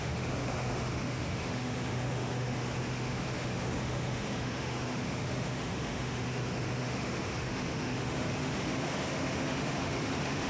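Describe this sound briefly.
RC airplane's motor and propeller heard up close from a camera mounted on the plane, running at steady high throttle: a loud, even drone with a rushing noise over it.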